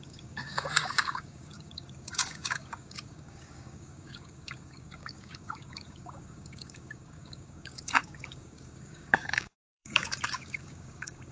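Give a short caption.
Hands groping through shallow muddy water: scattered splashes and drips, in short clusters with quieter stretches between.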